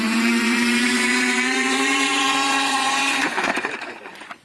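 Radio-controlled flying-wing model plane's electric motor and rear pusher propeller whining as they spin up, the pitch rising slowly. About three and a half seconds in, a sharp crack as the airframe breaks apart; the whine stops, and a few clattering knocks from the pieces fade out.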